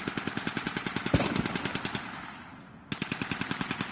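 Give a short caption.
Machine guns firing blanks in long rapid bursts, with single shots in between. Each burst trails off in echo.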